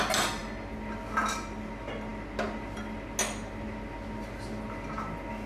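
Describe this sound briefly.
Metal spoon scraping and clinking against a frying pan as diced chicken and tomato are stirred, in irregular knocks and scrapes.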